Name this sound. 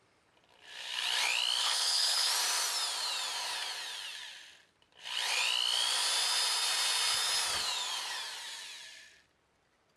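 power drill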